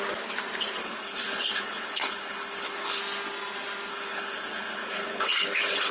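Pine strips handled and set down on a wooden workbench: light wooden knocks and clatter, with one sharp knock about two seconds in and a flurry of clatter near the end, over a faint steady hum.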